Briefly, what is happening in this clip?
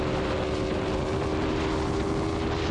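Sport motorcycle engine running at a steady cruising speed, heard from on the bike.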